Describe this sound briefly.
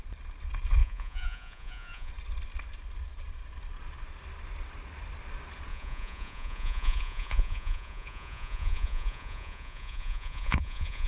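Mountain bike descending a dirt trail at speed, heard from a helmet camera: wind rumbling on the microphone and tyres running over loose dirt, with sharp knocks and rattles from the bike over bumps.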